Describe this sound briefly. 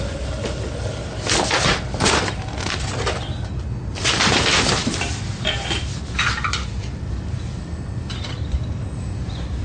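Sheets of paper being handled, rustling in several short bursts with quiet pauses between.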